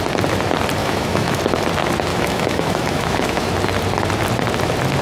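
Light rain falling: a faint steady hiss with irregular sharp ticks of single drops striking a nearby surface.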